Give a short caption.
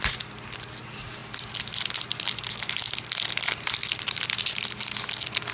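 Foil wrapper of a Pokémon trading-card booster pack being torn open and crinkled by hand.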